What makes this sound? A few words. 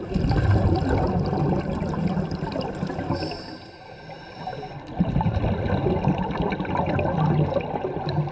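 scuba bubbles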